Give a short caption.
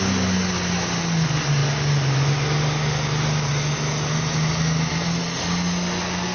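Diesel engine of a pulling tractor at full power under heavy load, dragging a weight sled, with thick black smoke from its stack.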